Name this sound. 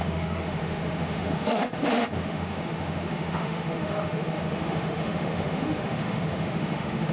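impact wrench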